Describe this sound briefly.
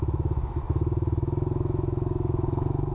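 Small dirt bike's engine running while it is ridden, its pitch rising and falling a little with the throttle.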